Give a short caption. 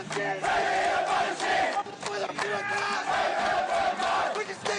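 A team of rugby league players chanting and singing together in a loud group, with shouts and whoops, as a victory chant.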